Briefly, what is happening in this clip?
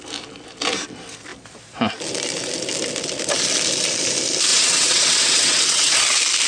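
Fish frying in oil in a pan, sizzling in two long stretches.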